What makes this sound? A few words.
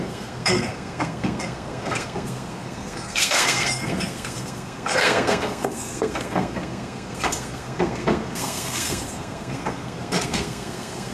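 mixing bowl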